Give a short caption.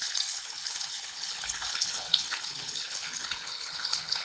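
Chopped onions sizzling in hot oil in a metal pan.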